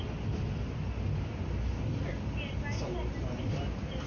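A high-speed glass-front observation elevator rising, with a steady low rumble from the moving car. Faint voices of the other riders come through now and then.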